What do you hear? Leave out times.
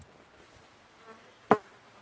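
A fly or similar insect buzzing, broken by two short, loud sounds.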